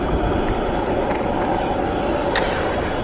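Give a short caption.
Gas burner running on full flame under the pot, a steady rumbling hiss.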